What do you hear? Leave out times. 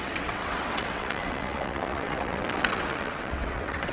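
Game-side ambience: a steady background din with scattered sharp knocks and taps.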